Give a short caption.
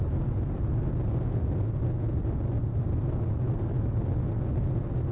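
Steady low rumble of wind buffeting an outdoor nest-camera microphone.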